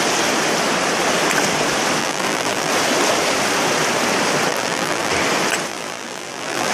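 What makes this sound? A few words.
river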